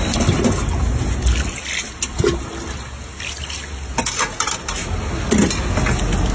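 Liquid poured in a heavy stream from a steel jug into a steel pot of chole, splashing. A few sharp metal clinks of a spoon against the steel pot follow about two-thirds of the way through.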